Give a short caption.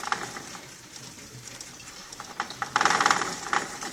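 Orange plastic hamster wheel spinning and rattling as Djungarian dwarf hamsters run and scramble in it, with irregular clicks and scrabbling in wood shavings. A steady whirring hum comes and goes in spells while the wheel turns.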